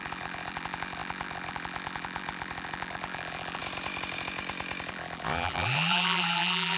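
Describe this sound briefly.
Two-stroke chainsaw idling.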